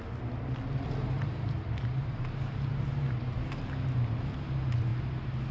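Downtown street ambience: a steady low rumble of traffic with wind on the microphone, and faint footsteps on wet pavement.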